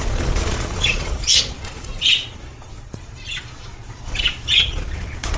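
Budgerigars in a cage giving several short, high chirps, with wings flapping as a bird flies across the cage at the start.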